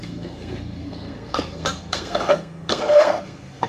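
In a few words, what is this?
wok stirring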